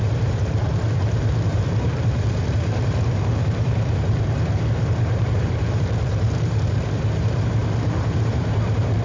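Radial aircraft piston engine idling on the ground: a steady low drone with no change in pitch.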